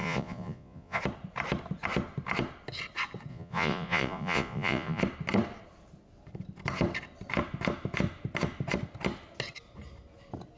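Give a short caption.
A knife cutting potatoes on a wooden chopping board in quick irregular runs of strokes.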